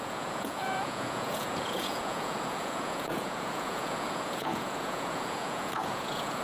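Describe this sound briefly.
Wooden poles being chopped with a hand blade.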